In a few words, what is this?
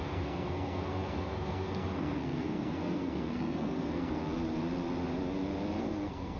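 motorcycle engine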